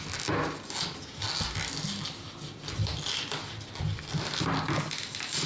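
Irregular rustling and scraping as an adhesive sticker is peeled off a cardboard box and the box is handled, with a few sharper snaps, the strongest about half a second in and about four and a half seconds in.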